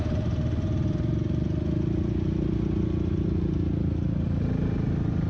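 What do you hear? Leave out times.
ATV engine running under way, heard close up from the quad itself, its pitch rising and falling a little with the throttle.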